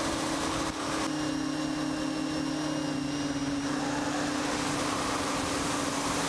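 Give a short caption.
Tricopter's brushless motors and propellers whining steadily in flight, with wind rushing past the onboard camera.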